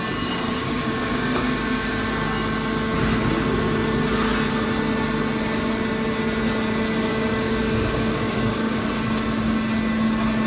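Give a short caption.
Hydraulic scrap metal baler's power unit running, a steady machine hum with a constant low tone.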